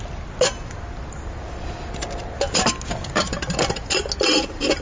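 Camping cookware and utensils clinking and knocking while tea is being made: one sharp knock a little over half a second in, then a run of lighter clinks and taps from about two and a half seconds on.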